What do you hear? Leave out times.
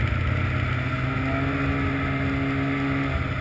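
Snowmobile engine running while riding, its pitch repeatedly rising and falling with the throttle, over a steady hiss.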